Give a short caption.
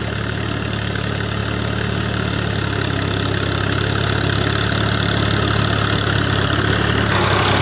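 Ghazi diesel tractor's engine running under load as it pulls a mounted disc plough through soil. It grows louder as the tractor comes close, with a thin whine while it is nearest.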